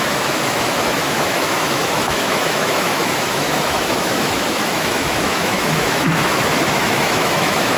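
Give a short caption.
A rocky mountain creek rushing over boulders and small cascades, a steady rush of water.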